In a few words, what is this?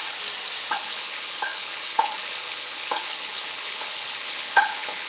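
frying food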